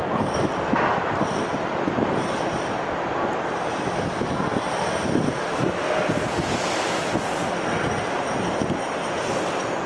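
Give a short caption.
London Underground 1960 Stock track recording train running slowly into the station over a steady rumble of wheels on rail. Its wheels give a high, thin squeal that keeps breaking off and starting again.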